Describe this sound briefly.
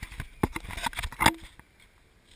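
Handheld camera being handled: a run of irregular knocks and rubbing against its body and microphone.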